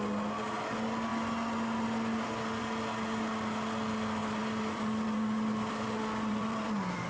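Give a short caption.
Countertop blender running, puréeing a green marinade of parsley and wine.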